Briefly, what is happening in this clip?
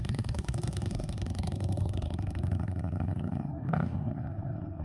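Harley-Davidson Dyna Street Bob's V-twin engine running close up, loud and steady with its rapid firing pulses.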